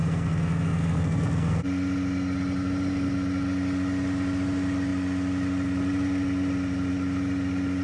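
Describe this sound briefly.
Snowmobile engines running steadily at cruising speed.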